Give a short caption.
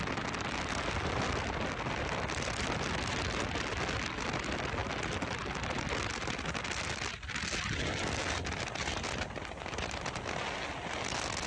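Wind buffeting the phone's microphone.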